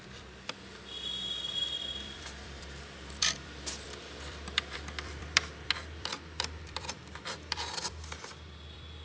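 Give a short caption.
Metal spoon scraping packed freezer frost.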